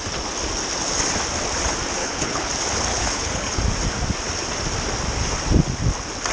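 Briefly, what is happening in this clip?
Water rushing over a rocky river rapid around a kayak, with wind buffeting the microphone.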